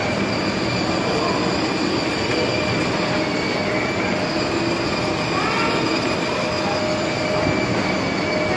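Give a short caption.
Battery-powered ride-on toy jeep driving along, its electric motors and gearboxes giving a steady whine over the noise of its plastic wheels rolling on a tiled floor.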